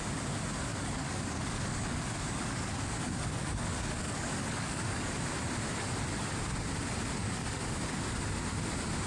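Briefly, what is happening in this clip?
Mountain stream cascading over boulders in small waterfalls: a steady, even rush of water.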